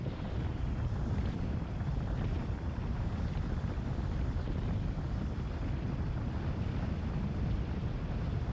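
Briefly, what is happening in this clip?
Wind buffeting the camera microphone as a recumbent bike coasts downhill at speed: a loud, steady low rumble, with scattered small knocks throughout.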